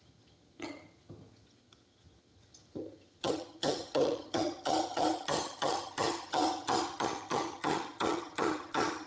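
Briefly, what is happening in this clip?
Plastic-faced mallet tapping at the engine mounting between a Yamaha YL1's crankcase and frame.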